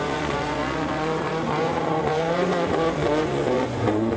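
Tube-frame dune buggy's engine revving hard, its pitch rising and falling repeatedly as the buggy spins its tyres through mud.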